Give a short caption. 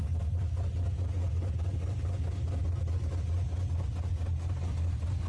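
Dodge pickup's V8-type engine fitted with an aggressive RattleSnake performance cam, CNC heads and a full exhaust, idling steadily and loud with a choppy, lumpy idle where the individual firings can be counted off.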